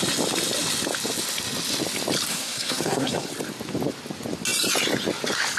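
Water sloshing and splashing in an iron karahi of chicken and potato curry as it is added and stirred with a metal ladle, with irregular clinks and scrapes of the ladle against the pan. There is a brief, sharper splash about four and a half seconds in.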